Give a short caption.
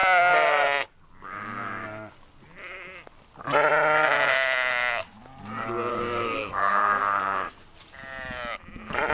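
Flock of sheep bleating, many voices overlapping in a near-continuous chorus of wavering calls with short pauses between them.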